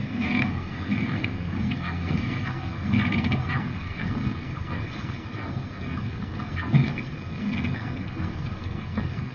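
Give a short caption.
Water rushing along the hull of a Beneteau sailing yacht heeled under sail.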